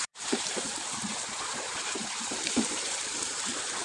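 Potato sticks frying in hot oil in a kadai: a steady sizzle with faint crackles, cutting out for an instant near the start.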